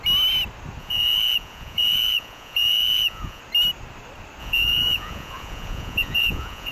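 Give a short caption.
Osprey calling.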